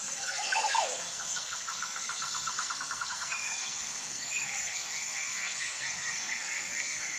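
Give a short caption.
Nature ambience of birds chirping over a steady high insect drone.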